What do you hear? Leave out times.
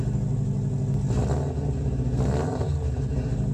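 A car engine idling at the exhaust just after starting.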